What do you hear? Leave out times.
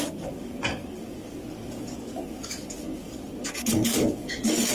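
Electric arc welding on steel pipe: the arc crackles and buzzes steadily over a low hum.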